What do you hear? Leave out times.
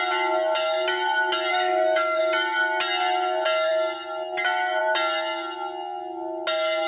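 Two small church bells, tuned E4 and F♯4 and cast by Daciano Colbachini in 1922, swinging and ringing together in quick strokes.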